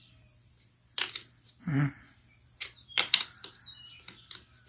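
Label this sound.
wrench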